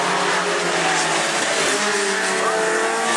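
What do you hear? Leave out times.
Several racing mini pickup trucks' engines running together on a dirt oval, their pitches rising and falling as they accelerate and lift.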